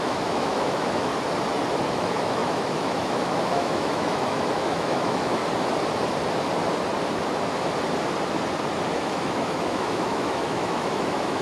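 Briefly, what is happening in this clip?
Floodwater rushing through a river barrage's open gates: a steady, unbroken rush of churning water.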